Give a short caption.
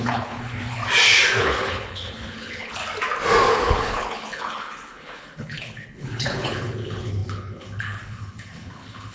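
Water sloshing and splashing around a person wading through a flooded mine adit.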